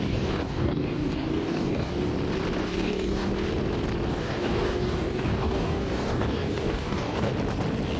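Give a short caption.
Aprilia RSV4 RF's V4 engine at track speed, under heavy wind rush on the microphone.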